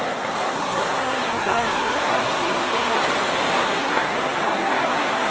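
Steady, even rushing noise of outdoor street ambience, with no distinct knocks or clicks.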